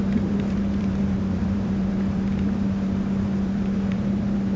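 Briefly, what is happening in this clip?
A steady low hum over a faint constant hiss.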